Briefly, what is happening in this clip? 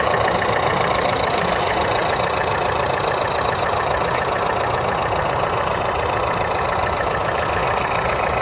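Radio-controlled model lifeboat's motor running steadily at cruising speed, an even drone with a high whine. Wind rumble on the microphone sits underneath.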